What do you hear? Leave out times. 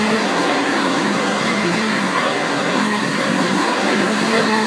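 1979 Hoover U4082 commercial upright vacuum cleaner running on carpet.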